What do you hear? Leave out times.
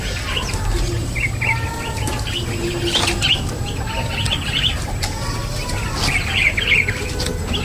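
Small birds chirping in short repeated bursts, with softer whistled notes that arch up and down between them; faint throughout.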